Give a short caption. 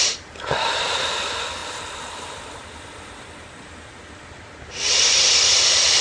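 A man breathing slowly and deeply close to the microphone: two long breaths in, each followed after a brief pause by a breath out that fades away.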